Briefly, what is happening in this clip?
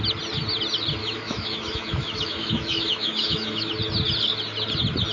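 A pen of young Sonali chicks peeping without pause, many short high peeps overlapping, with scattered low thumps and a faint steady hum underneath.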